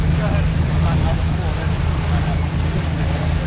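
Sportfishing boat's engines running steadily under way, a loud, even low drone, with the rush of water in the wake.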